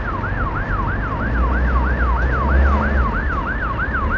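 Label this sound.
siren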